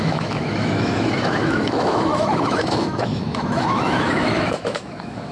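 RC desert buggy driving on pavement, its motor whining higher as it speeds up and passes close, over the grit of its tyres on the road. A sharp knock about four and a half seconds in, after which it gets quieter.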